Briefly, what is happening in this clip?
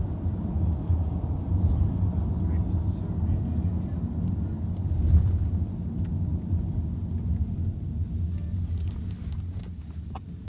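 Car cabin noise while driving: a steady low rumble of engine and tyres on the road, with a few faint clicks and knocks.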